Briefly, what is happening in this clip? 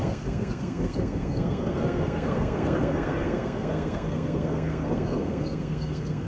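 Indistinct voices of players and onlookers over outdoor background noise.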